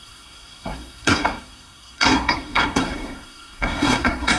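Kitchen clatter at a gas hob: a frying pan shifted and knocked on the metal pan grate and a utensil handled. It comes as a series of short, sharp knocks and scrapes beginning about half a second in, with a brief ringing note near the end.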